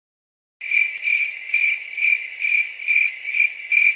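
A cricket chirping: a steady high trill that pulses about twice a second, starting just under a second in.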